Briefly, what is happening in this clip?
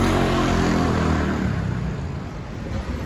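Motor scooter passing close by.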